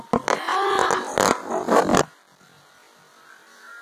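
Loud rubbing, bumping and scraping of a phone camera being handled with fingers against the microphone, a run of irregular knocks that cuts off abruptly about two seconds in.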